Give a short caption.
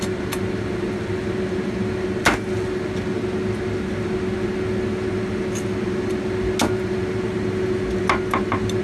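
Cleaver chopping through crispy-skinned roast pork (lechon) onto a wooden chopping board.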